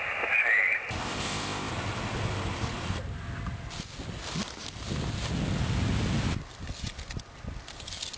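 For about a second, shortwave receiver audio with gliding SSB tuning whistles, then a cut to wind buffeting the camera microphone, a loud rumbling noise. Near the end the wind drops and a few light knocks are heard.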